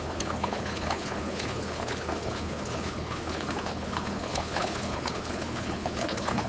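Rain pattering in irregular drops and taps on a hard surface, over a steady low hum.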